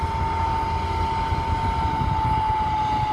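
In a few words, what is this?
train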